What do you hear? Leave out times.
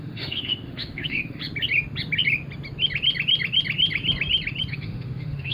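Sooty-headed bulbul calling: repeated short chattering notes throughout.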